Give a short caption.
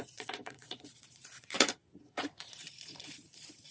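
Bursts of rustling and scraping handling noise, with a few sharp knocks, as a leather crossbody bag and its detachable leather and webbing straps are picked up, moved and laid on a table; there are short quiet gaps between the bursts.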